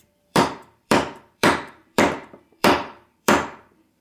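Claw hammer striking a small blade cut from a drink can laid in the bowl of a metal spoon, seven sharp blows at an even pace a little over half a second apart, each dying away quickly. The piece is being beaten into the spoon's bowl to give it a curve for a lure spinner blade.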